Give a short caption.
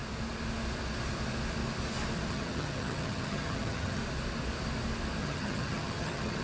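Commercial conveyor dishwasher and dish-room machinery running with a steady hum and rushing noise. A few brief clattering knocks come through.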